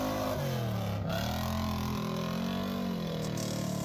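Big mud truck's engine revving under load in deep mud. Its pitch drops about a second in, then climbs back and rises and falls again.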